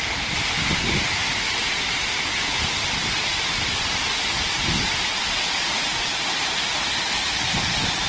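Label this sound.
waterfall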